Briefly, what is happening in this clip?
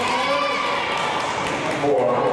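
A badminton rally: sneakers squeak briefly on the court and rackets strike the shuttlecock with sharp clicks.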